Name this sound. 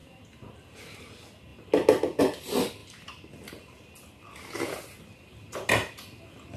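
cutlery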